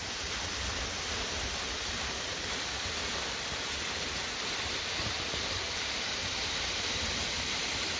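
Shtrokaloto waterfall, about 30 metres high: a steady, even rush of falling water.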